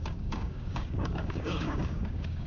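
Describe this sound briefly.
A jet ski engine idles steadily while a fish bag and gear on the deck are handled, giving a scatter of sharp clicks, knocks and rattles.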